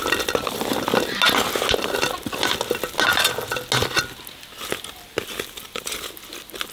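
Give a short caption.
Metal spoon scraping and clinking against an enamel plate while food is spooned and pushed onto rice, in several short bursts with quiet gaps.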